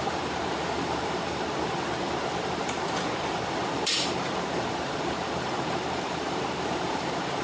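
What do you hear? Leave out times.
Large drum fan running steadily, with scattered sharp metal clinks of hand tools and bolts on the Camaro's V8 as the valve covers are taken off.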